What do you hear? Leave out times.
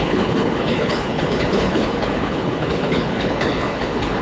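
Electric local train pulling out of the station, its motors whining in a slowly rising tone as it picks up speed, over a rapid run of wheel clicks on rail joints and points.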